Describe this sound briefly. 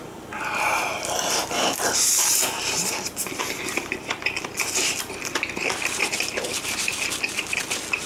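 Close-miked eating of a bite of monkfish and rice wrapped in seaweed.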